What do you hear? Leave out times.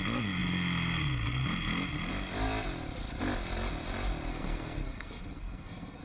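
Quad (ATV) engine being ridden, revving up and down with the throttle and gear changes.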